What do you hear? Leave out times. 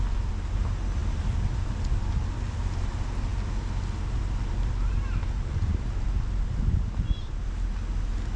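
Car engine and road noise heard from inside the cabin while driving: a steady low rumble with a few faint clicks.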